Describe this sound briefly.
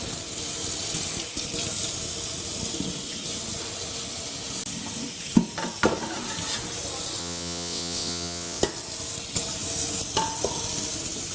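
Kitchen tap running into a sink while dishes are washed, with sharp clinks and knocks of pots and dishes here and there.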